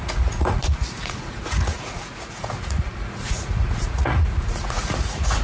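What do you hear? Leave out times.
Paper and craft materials being handled on a work table: light rustling with scattered taps and clicks.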